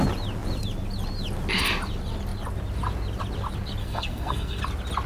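Chickens calling: a run of short, high, falling peeps, several a second, with a few lower clucks in the second half. A short scuff about two seconds in.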